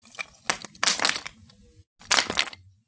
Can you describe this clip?
Sound effects > Objects / House appliances
Wood chips falling
Some wood chips being thrown on the ground and moved around